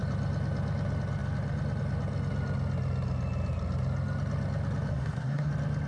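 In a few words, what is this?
forklift engine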